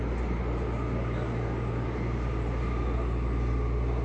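São Paulo Metro Fleet G subway train running, heard from inside the car: a steady low rumble that does not let up.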